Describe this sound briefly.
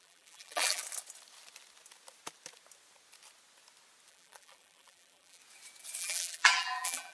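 Hands swishing and rubbing June beetles in an aluminium basin of water.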